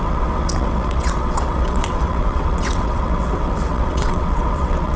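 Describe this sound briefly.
A person chewing a mouthful of food with the mouth closed, picked up close on a clip-on lapel microphone.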